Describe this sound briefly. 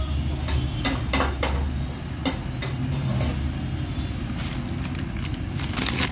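Steel spatula stirring and scraping a frying onion, tomato and green chilli masala in a small steel pan, with repeated clinks of metal on metal over a steady sizzle.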